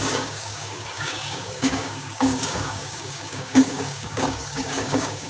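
Wooden spatula stirring onion and capsicum pieces through thick, wet masala in a frying pan. The strokes are irregular, wet and scraping, about one every half second to a second.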